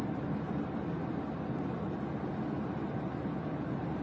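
Steady low rumble of a jet airliner cabin in cruise, even and unchanging.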